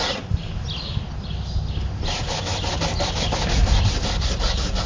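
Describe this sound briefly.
A cloth rag being rubbed in quick back-and-forth strokes over a rough, weathered cedar board, working stain into the wood.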